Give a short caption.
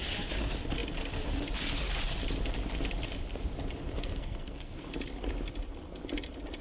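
Mountain bike riding down a dirt trail: tyres rolling over dirt and rocks, with the chain and frame rattling over bumps and wind rumbling on the microphone. The tyre noise swells into hissing surges several times.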